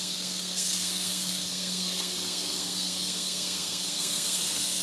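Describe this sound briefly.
Four-spindle 3D CNC wood router cutting a wooden workpiece: the spindle's steady high whine and the rush of the cutter in the wood.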